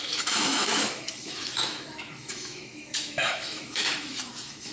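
A man slurping glass noodles out of a bowl of galbitang (beef short-rib soup): one loud slurp about half a second in, then wet chewing and smacking with a few short clicks.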